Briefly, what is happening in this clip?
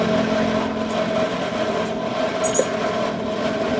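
A small engine running steadily at one even pitch, with a constant hum and a few faint light ticks over it.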